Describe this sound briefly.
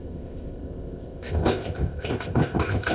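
A spatula handle stirring inside a glass carafe, knocking and clinking rapidly against the glass as sugar is stirred into the drink to dissolve.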